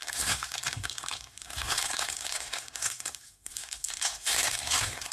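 Small plastic bags of diamond-painting drills crinkling and rustling as they are handled, with a brief pause about three and a half seconds in.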